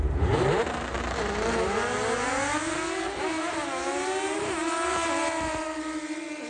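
Drag-racing car launching and accelerating hard, engine revs climbing with a couple of gear shifts. The engine fades as the car pulls away down the track.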